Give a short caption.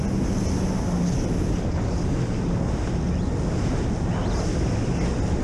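Jet ski engine running at a steady pitch, with wind buffeting the microphone and water rushing past the hull.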